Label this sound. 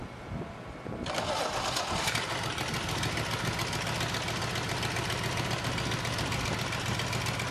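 aircraft engine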